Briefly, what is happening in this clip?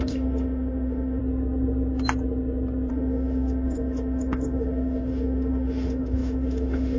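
Scattered light clicks and taps of a precision screwdriver and the iPhone 11's tiny pentalobe bottom screws being handled, over a steady low hum.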